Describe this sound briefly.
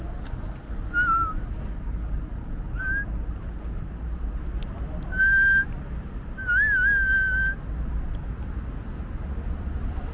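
A person whistling a series of short, thin notes and glides, one a wavering trill, with pauses between them, over a steady low rumble.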